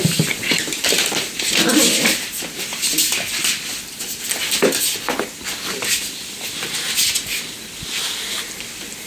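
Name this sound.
dog claws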